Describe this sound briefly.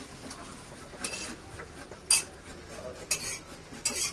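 Metal spatula clinking and scraping on a flat iron griddle while an uthapam is cooked.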